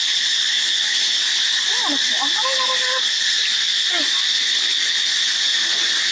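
Steady, high-pitched drone of insects, with a few brief voice-like calls with gliding pitch near the middle.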